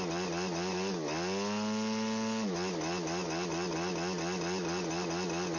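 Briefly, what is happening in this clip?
Single-cylinder ASP Magnum SC 180 two-stroke model aircraft engine, converted to petrol, running with its propeller. The throttle is opened and closed again and again, the engine rising and falling in speed.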